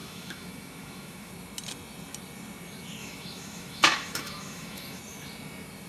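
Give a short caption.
Kitchen utensils handled on a glass-topped table.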